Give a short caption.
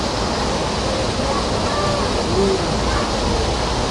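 Steady outdoor background hiss with faint, indistinct chatter of distant people.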